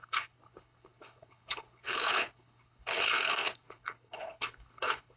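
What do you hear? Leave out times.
Close-up eating sounds: a mouthful of grilled pork belly being chewed, with irregular wet smacks and crunches, some louder than others. A steady low hum runs underneath.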